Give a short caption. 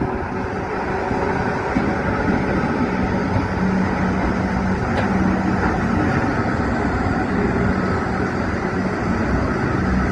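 Class 444 Desiro electric multiple unit creeping through a depot carriage wash, with a steady mechanical hum holding a couple of low tones.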